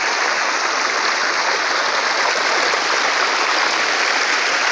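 Shallow river water rushing steadily over stones and spilling over a row of rocks.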